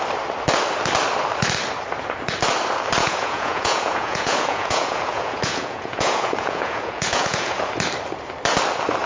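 Aerial fireworks bursting: an irregular run of sharp bangs, often two or three a second, with a continuous rushing noise between them.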